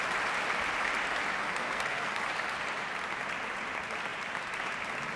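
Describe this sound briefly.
Audience applauding.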